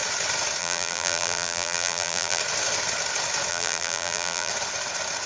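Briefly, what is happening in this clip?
Old Hornby model locomotive's DC electric motor and gear train running on the bench, a steady whirr.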